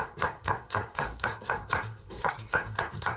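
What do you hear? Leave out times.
Chef's knife slicing a green pepper into thin strips on a wooden cutting board.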